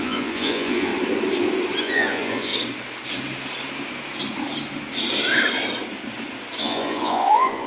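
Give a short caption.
Kittens mewing in short, high calls at irregular intervals.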